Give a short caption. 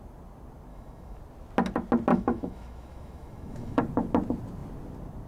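Knuckles knocking on a front door.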